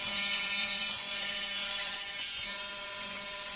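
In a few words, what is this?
hair clipper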